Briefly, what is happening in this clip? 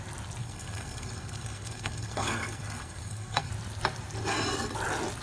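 Tomato sauce with meatballs sizzling in a nonstick frying pan, with a wooden spatula and metal tongs stirring and knocking against the pan in scattered clicks.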